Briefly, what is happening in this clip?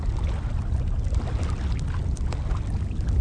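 Fire crackling, with sharp pops scattered through, over a steady sound of running, trickling water.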